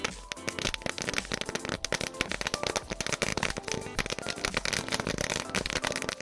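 A Moorthy Fireworks 1000-wala lar (a long string of small firecrackers) going off in a rapid, irregular chain of sharp bangs. The bangs come many to the second with no break, and a few are louder than the rest.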